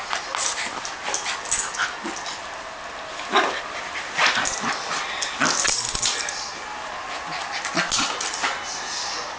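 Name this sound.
dog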